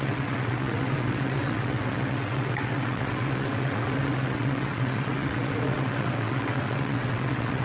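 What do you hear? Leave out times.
A steady low mechanical hum with an even hiss, like a kitchen ventilation fan, with a few faint knife taps on a cutting board as boiled potatoes are cut into chunks.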